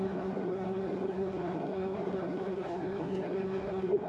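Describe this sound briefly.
Steady mechanical hum of a commercial prawn boat's engine and deck machinery, with scattered clicks and knocks from the gear while prawn traps are set and the line pays out over the block.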